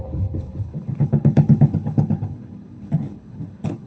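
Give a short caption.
Metal whisk stirring thick foamy slime in a glass bowl: sharp clicks of the wires against the glass, coming in fast runs with pauses between.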